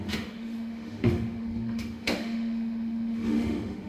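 Modular kitchen drawers on metal side runners being pulled open and pushed shut by hand: sliding, then sharp knocks as they hit their stops, the loudest about a second in and two more around two seconds in, over a steady low hum.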